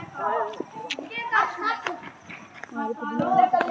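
Several boys shouting and calling out to each other during an outdoor ball game.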